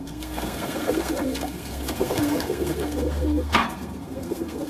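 Racing pigeons cooing, their low wavering coos overlapping. One sharp click sounds about three-quarters of the way through.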